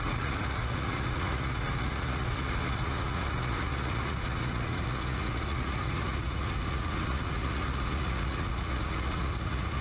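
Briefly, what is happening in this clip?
The WACO YMF-5 biplane's Jacobs seven-cylinder radial engine and propeller running steadily at climb power, heard from the open cockpit with wind rushing past, as the plane lifts off and climbs.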